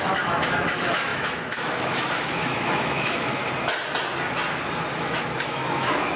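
Sheet-metal workshop noise: quick metallic knocks, several a second for the first couple of seconds and then sparser, over a steady high-pitched machine whine.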